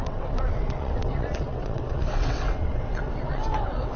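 Wind rumbling on the microphone, with faint distant voices of spectators and players and scattered small ticks.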